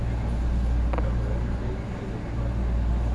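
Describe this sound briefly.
Metro Cammell EMU standing at a station platform, its on-board equipment keeping up a steady low hum.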